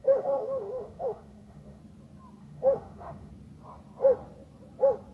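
A dog barking: a short wavering yelp near the start, then about five single barks spaced a second or so apart.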